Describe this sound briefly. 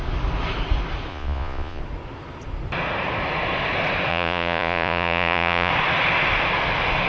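Airbus A320 jet engines: a descending airliner with gear down passes close by, its engine noise swelling, with a faint falling whine.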